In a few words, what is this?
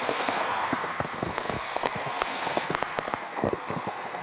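heavy rain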